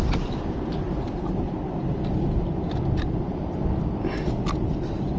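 Steady low outdoor rumble with a few light clicks and taps scattered through it.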